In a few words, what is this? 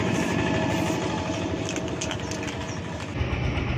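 engine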